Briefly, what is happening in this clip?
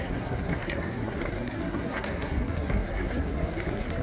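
Steady lakeshore ambience: wind on the microphone and small waves on the water, with scattered faint clicks.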